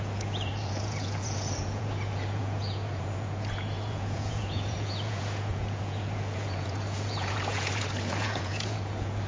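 Water pouring and splashing off a fishing magnet as it is hauled up out of the canal near the end, with small birds chirping and a steady low hum throughout.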